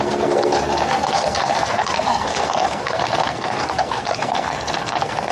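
Horses' hooves clip-clopping on a tarmac road: many mounted cavalry horses at a walk, the dense, uneven strikes growing louder about half a second in.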